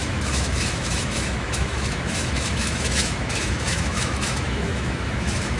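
Aluminium hair foils crinkling and rustling as they are handled and folded, in short irregular crackles several times a second, over a steady low hum.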